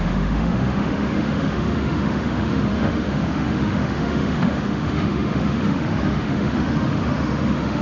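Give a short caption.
Diesel engine of a backhoe loader running steadily over the constant rush of muddy floodwater and rain, with a few short knocks.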